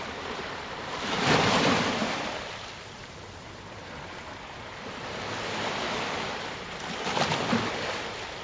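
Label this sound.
ocean waves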